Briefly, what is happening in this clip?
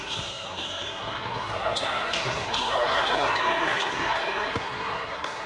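Basketballs bouncing on a hardwood gym floor, repeated sharp knocks, among indistinct voices echoing in a large gym.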